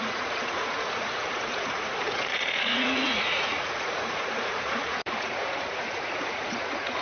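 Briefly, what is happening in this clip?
Steady rush of a river flowing by.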